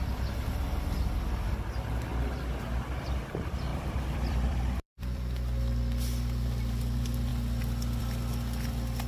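Heavy diesel engine of a bulldozer or dump truck running under load, its sound rough and uneven. It cuts out for a moment about five seconds in, then comes back as a steady, even engine hum.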